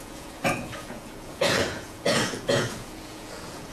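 A person coughing: one small cough, then three loud coughs in quick succession.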